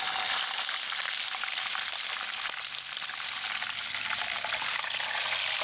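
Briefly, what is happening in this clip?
Whole trout frying in hot oil in a frying pan on a portable camp stove.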